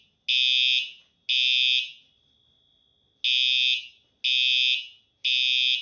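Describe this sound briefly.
Simplex 4906-9126 TrueAlert fire alarm horn sounding the temporal-three evacuation pattern.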